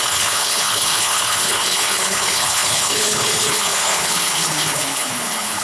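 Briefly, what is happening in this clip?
Chain-driven 250-watt DC motor on an e-bike spun hard by the rear wheel as a generator, at a fast, downhill-like speed.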